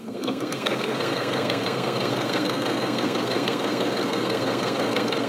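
Janome Skyline 6 computerized sewing machine giving a short high beep as it is started, then stitching steadily at an even speed, with a fast, regular needle rhythm.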